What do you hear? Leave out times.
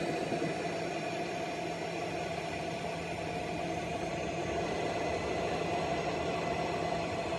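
Hot air rework gun blowing steadily over a small circuit board to reflow the solder paste: an even rush of air with a thin steady high whine.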